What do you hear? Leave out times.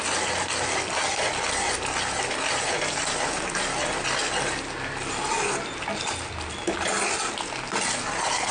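Thick masala paste of ground onion and tomato with spices frying in a kadhai.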